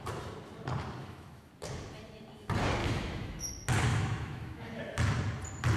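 Basketballs thudding on a hardwood gym floor, about six separate hits at irregular intervals, each echoing in the large hall.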